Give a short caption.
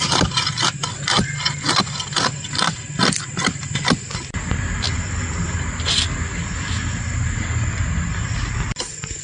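Metal blade of a long-handled digging tool chopping and scraping into dry, hard-packed soil, a quick irregular run of sharp strikes.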